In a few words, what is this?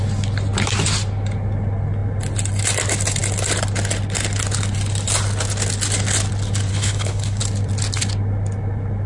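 plastic wrapper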